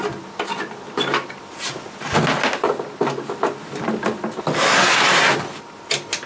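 Handling of a Technics SU-V50 stereo amplifier: small clicks and rubbing as its flimsy spring-clip speaker terminals are pressed and the back panel is handled, then the amplifier's case scraping across a wooden bench for about a second as it is turned round, followed by two light clicks.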